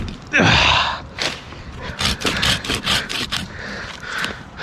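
A loud, breathy exhale, then a run of short, irregular rustles and light knocks of branches.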